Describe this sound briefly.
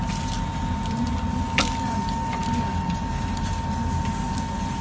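Steady mechanical hum with a constant thin whine, broken by several sharp clicks as metal kebab skewers are handled on a wooden board.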